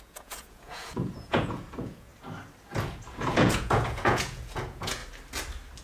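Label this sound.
drill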